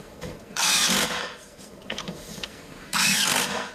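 Cordless drill driving screws into a cabinet drawer front in two short bursts, about a second in and again a little after three seconds.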